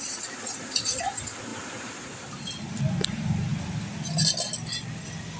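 Steel spoon clinking against a stainless-steel vessel: a few scattered light clinks, with a cluster of them about four seconds in. A low rumble runs underneath from about halfway.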